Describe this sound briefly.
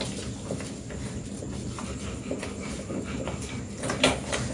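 Rottweiler puppies nursing from their mother: faint shuffling and suckling with scattered sharp clicks and smacks, and a few brief puppy sounds.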